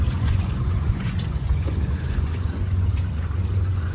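Steady trickle and splash of water from a garden hose spraying into an inflatable paddling pool, over a low steady hum.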